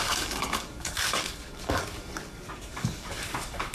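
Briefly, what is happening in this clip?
Irregular clicks and clatter of small hard parts being handled: a carbon-fibre quadcopter frame and its metal standoffs and screws knocking together and against the work mat.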